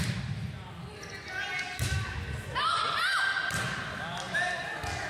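Volleyball struck hard three times, the serve just after the start and further hits about one and a half and three and a half seconds in, each smack echoing around the gym. High squeaks and voices calling come in between.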